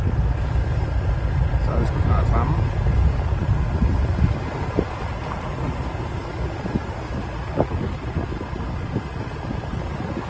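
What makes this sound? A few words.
wind noise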